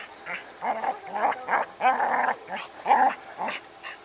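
Border collie barking and whining in short bursts, about eight in four seconds, with one longer call near the middle, as she worries at a rock she is herding.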